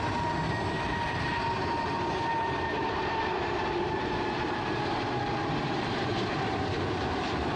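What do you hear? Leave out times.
Boeing 777-300ER's two GE90-115B turbofan engines at takeoff thrust: a steady, loud roar with whining tones that slowly fall in pitch as the jet lifts off and climbs away.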